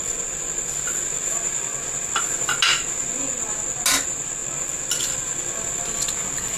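Serving spoon knocking against the serving dish and plate while rice is dished out: two sharp clicks about a second apart, the second a little over three and a half seconds in, with quieter scraping between. A steady faint high-pitched whine underneath.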